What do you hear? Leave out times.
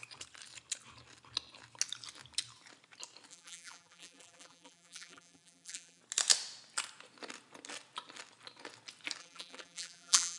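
Close-miked chewing and crunching of tortilla chips dipped in instant cup noodles.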